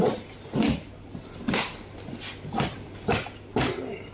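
A cardboard box being cut and opened with a knife: about six short, sudden tearing and scraping sounds as the cords and tape are cut and the flaps are pulled open.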